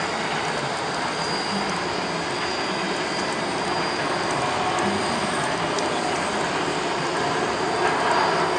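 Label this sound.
steam train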